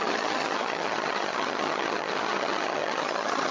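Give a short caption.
Fire engines idling: a steady, continuous engine din with no distinct events.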